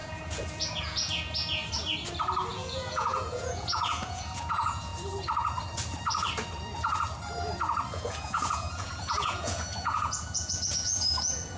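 Birds calling: one repeats a short call about every three-quarters of a second, starting about two seconds in, while higher chirps from other birds come near the start and near the end.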